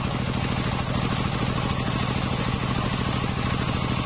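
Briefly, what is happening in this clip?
Homemade engine-driven circular saw bench ripping jowar wood boards into planks: a steady engine drone under the blade cutting through the wood.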